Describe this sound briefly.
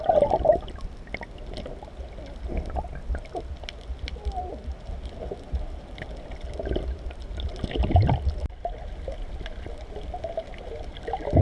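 Muffled underwater sound from a camera held below the surface: water gurgling and swishing, with irregular knocks.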